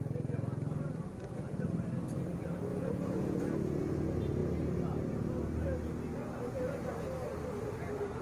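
A motor vehicle's engine runs with a loud, steady, even-pitched drone, with people's voices underneath.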